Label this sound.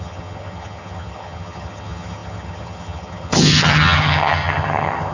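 rifle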